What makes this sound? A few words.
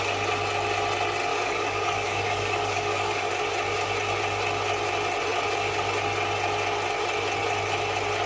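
metal lathe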